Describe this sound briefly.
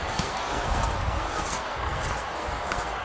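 Footsteps of a person walking over dry grass and forest floor, soft thuds at a steady walking pace.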